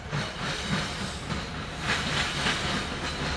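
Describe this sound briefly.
Approaching train led by Union Pacific diesel locomotives.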